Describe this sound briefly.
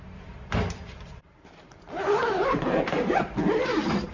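Handling noise from packing a hard-shell suitcase: scattered knocks and rustling of the case and its fabric lining.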